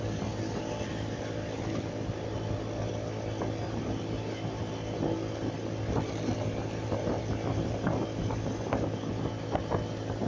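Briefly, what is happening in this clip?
Motorcycle engine running steadily at cruising speed, with road and wind noise from riding.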